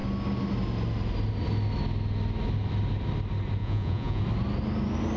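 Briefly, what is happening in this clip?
Twin Mercury 1350 engines of an MTI 48-foot catamaran running at low speed with a steady low drone.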